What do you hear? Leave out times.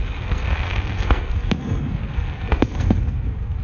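Aerial fireworks shells bursting overhead.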